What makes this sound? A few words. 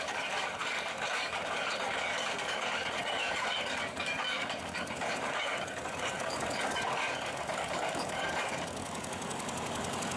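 tractor engine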